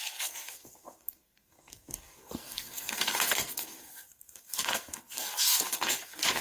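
Paper pages of a handmade journal rustling and crinkling as they are turned and a folded page is opened out by hand, in uneven bursts with a short lull early on.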